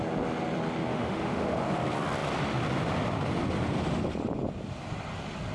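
Twin Pratt & Whitney PT6A-42 turboprop engines of a Beechcraft B200 Super King Air running at taxi power, a steady propeller-and-turbine hum. Heavy wind noise on the microphone, with a strong gust about two-thirds of the way in.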